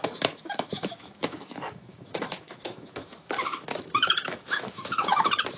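Two Pomeranian puppies playing with a balloon: a run of quick taps and scuffles, with short high squeaky sounds about three and a half seconds in and again near the end.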